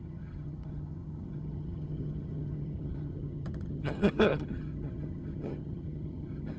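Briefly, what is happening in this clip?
Motorcycle engines idling at a standstill as a steady low hum.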